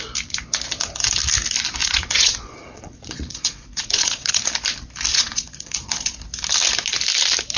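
Trading-card booster pack wrapper being torn open and crinkled by hand as the cards are pulled out: a string of crackling rustles, loudest near the start and again near the end.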